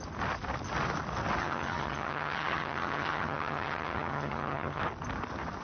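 Skis carving turns on groomed snow: a scraping hiss from the edges that swells and fades with each turn, every second or two. Under it is the low rumble of wind on the microphone.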